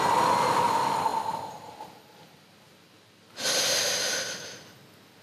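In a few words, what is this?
breathing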